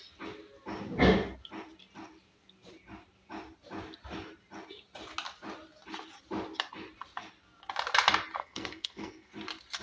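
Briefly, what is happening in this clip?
Thin plastic packaging of a Kinder Joy egg and its toy capsule being handled and peeled, crinkling and crackling in clusters with a few sharp snaps.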